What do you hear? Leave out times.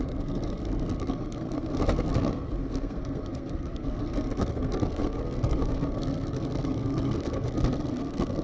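Wind rushing over the microphone of a Contour+ action camera on a racing bicycle moving at about 40–47 km/h.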